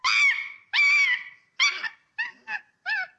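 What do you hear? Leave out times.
A monkey screaming in distress while a snake grips it.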